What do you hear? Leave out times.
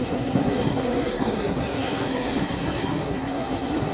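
Emirates Boeing 777's jet engines heard from beside the runway.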